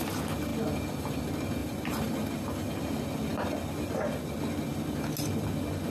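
Metal spoon tapping and scraping against a stainless steel bowl and plate as dry flour is spooned in: a few light clinks, the sharpest near the end.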